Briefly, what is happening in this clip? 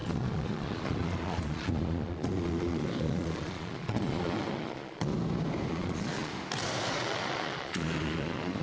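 Aggressive inline skate wheels rolling on a wooden halfpipe ramp.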